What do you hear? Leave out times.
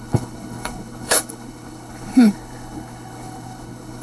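A few scattered faint clicks.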